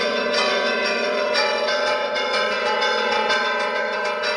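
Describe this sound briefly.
Church tower bells played from a hand keyboard in the allegrezza style, clappers striking the stationary bells.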